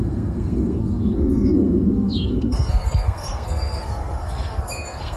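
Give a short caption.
Small birds chirping and singing in short repeated calls, over a steady low rumble.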